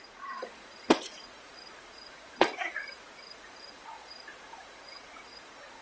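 A cricket chirping faintly, a high thin tone repeating at even spacing. Three sharp knocks, about a second and a half apart in the first half, are the loudest sounds.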